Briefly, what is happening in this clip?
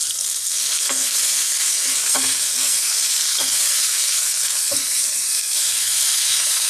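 Sliced onions sizzling as they fry in seasoned oil in a nonstick frying pan.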